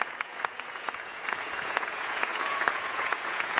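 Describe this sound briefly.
Large audience applauding steadily, dense clapping throughout.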